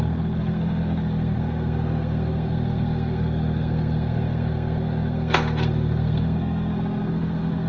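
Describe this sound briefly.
Komatsu mini excavator's diesel engine running steadily while the hydraulic boom raises the reversed bucket and lowers it again.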